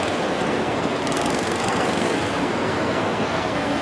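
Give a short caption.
Steady low running of an approaching GE C30-S7 diesel locomotive's 16-cylinder engine, mixed with the noise of cars passing close by over the crossing.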